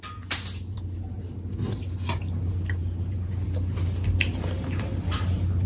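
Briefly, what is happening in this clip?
Close-miked eating sounds: biting and chewing curried meat off the bone with rice eaten by hand, with wet squishes and mouth clicks. A steady low hum runs underneath.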